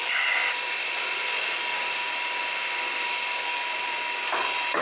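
A knife cutting through the seared crust of a porterhouse steak, with a short rasp about half a second in. Two knocks on the wooden cutting board come near the end, the second louder. A faint steady tone hums underneath.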